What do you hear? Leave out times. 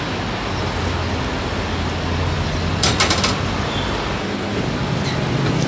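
Steady background hum of a busy street-food stall.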